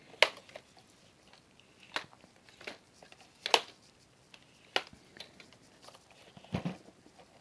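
Plastic arms of a foldable quadcopter drone (MJX Bugs 4W) clicking and knocking as they are folded in against the body by hand: a handful of short, separate clicks spread over several seconds.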